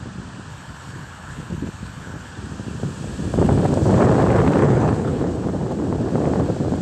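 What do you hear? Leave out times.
Strong, gusty wind buffeting the microphone, with reeds rustling.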